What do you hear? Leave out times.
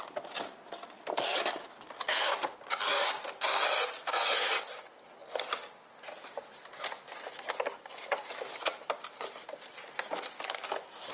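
Packaging of an instant cup noodle being handled: plastic wrapping and seasoning sachets crinkling and rustling, with scattered clicks and taps as the paper lid is peeled back.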